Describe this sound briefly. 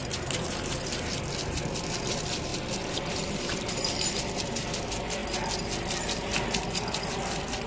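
Water from a garden hose spraying onto a grass lawn: a steady rush with a fast crackle of pattering drops.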